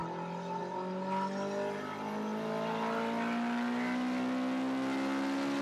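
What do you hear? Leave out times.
Turbocharged Honda K20A2 four-cylinder in an EK Civic running under load on a Dynapack dyno.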